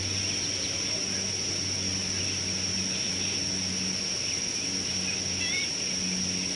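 Natural bush ambience: a steady high-pitched insect drone over a low hum, with a few faint bird chirps about five and a half seconds in.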